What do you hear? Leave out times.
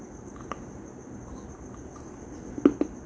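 A crunchy snack being chewed close to the microphone.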